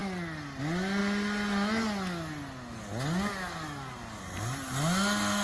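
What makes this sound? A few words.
chainsaw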